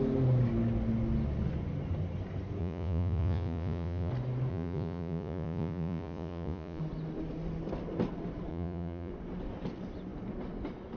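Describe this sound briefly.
Ex-London Underground 1938-stock Class 483 electric train pulling away.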